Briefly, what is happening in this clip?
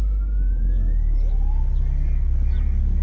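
A vehicle driving along a road: a steady low engine and road rumble with a pitched engine hum.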